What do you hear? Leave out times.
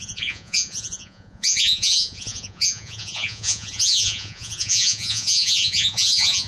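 Budgerigar chick making raspy begging squawks in quick repeated bursts as an adult budgie feeds it.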